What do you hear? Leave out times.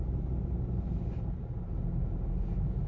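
Steady low rumble of a car's engine and tyres, heard from inside the cabin while driving slowly.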